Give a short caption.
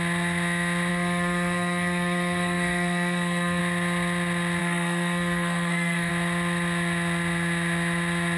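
OS 55AX two-stroke glow engine of a World Models Ultimate 40S model plane, heard from the plane's onboard camera, running at a high steady pitch.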